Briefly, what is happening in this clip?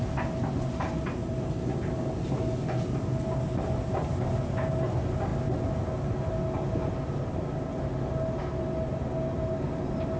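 2013 KONE escalator running under a rider.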